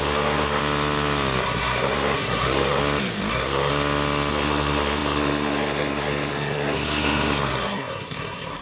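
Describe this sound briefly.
Stihl FS-111 string trimmer's small 4-MIX engine running at high throttle, its revs sagging and picking back up several times. It is running rough because leaked fuel has soaked the air filter; pressing the primer is meant to raise its power.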